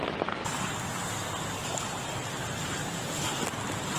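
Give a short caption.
Steady rushing noise of heavy rain and flowing floodwater on a flooded street, with wind buffeting the microphone.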